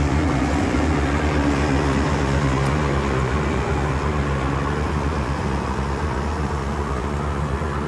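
Rice combine harvester running steadily, a low diesel engine drone with the rushing noise of its threshing and grain-handling works, easing slightly as it moves away.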